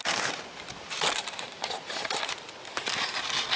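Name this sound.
handling noise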